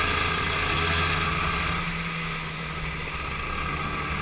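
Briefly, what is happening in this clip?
Go-kart engine heard from on board. It rises in pitch as the kart accelerates and falls as it slows, several times over.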